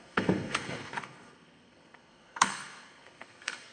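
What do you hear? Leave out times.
Irregular sharp knocks and thumps, about seven in all, each ringing briefly in a bare, empty room.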